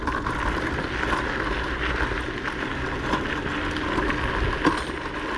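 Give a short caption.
Kugoo M4 Pro electric scooter being ridden on knobby off-road tyres: a steady running and rolling noise with scattered clicks and knocks. The knocks come from its spring front suspension, which rattles over bumps, a known trait of these non-hydraulic springs rather than a fault.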